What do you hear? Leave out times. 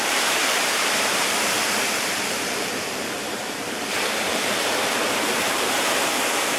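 Ocean surf washing onto a sandy beach.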